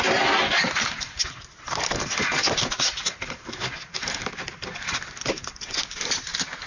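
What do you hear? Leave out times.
A sheet of paint protection film being handled and peeled: crinkling and peeling sounds in irregular bursts.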